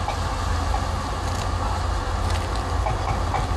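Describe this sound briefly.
Ground onion and garlic masala frying in oil in a kadai, a soft steady sizzle.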